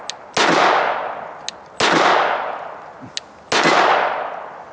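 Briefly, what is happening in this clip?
Glock G44 .22 LR pistol fired at a slow, steady pace.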